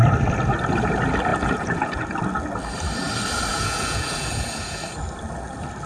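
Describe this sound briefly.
Scuba regulator breathing.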